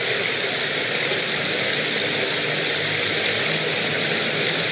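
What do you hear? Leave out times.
Steady rushing of a shallow stream's flowing water.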